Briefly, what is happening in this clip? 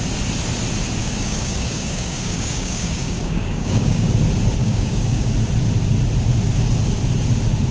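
High-pressure washer wands spraying water onto a semi truck.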